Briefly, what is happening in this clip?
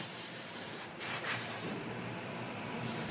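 Panhans Euro 12 panel beam saw running through a cycle.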